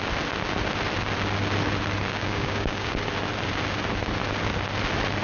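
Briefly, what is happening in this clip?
Surface noise of an old 1940s newsreel soundtrack: a steady hiss with a few sharp pops and clicks, and a faint low hum that fades in and out.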